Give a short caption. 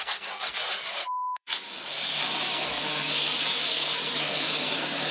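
A painted window sill is hand-sanded with a sheet of sandpaper in quick back-and-forth rubbing strokes.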